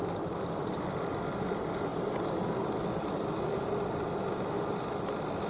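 Short, thin, very high peeps of long-tailed tits, scattered irregularly about once or twice a second, over a steady low background rumble.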